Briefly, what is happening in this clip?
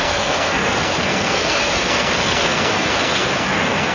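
Autorack freight cars rolling past at track speed, steel wheels running over the rails in a loud, steady noise.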